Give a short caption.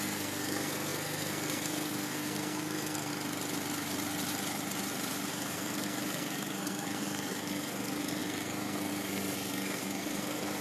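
Walk-behind gasoline lawn mower running steadily at full throttle while cutting grass.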